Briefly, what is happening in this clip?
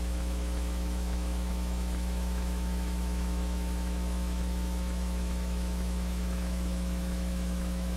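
Steady low electrical hum with a faint hiss, unchanging throughout; no other sound.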